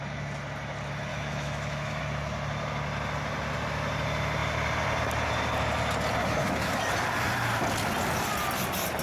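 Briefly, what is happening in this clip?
A Freightliner tandem-axle truck tractor's diesel engine running as the truck drives over a dirt yard, growing steadily louder as it approaches.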